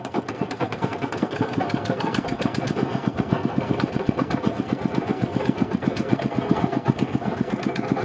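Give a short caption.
Small single-cylinder diesel engine on a tubewell boring rig, just hand-cranked into life, running with a rapid even chug.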